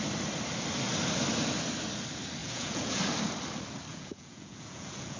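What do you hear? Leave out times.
Small waves breaking and washing in over rocks at the shore.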